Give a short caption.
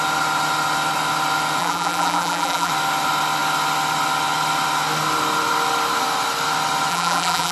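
Home-built CNC mill with its spindle running and an end mill cutting a metal block on the finishing pass of the first step down. It makes a steady, loud whine of several held tones that shifts a few times.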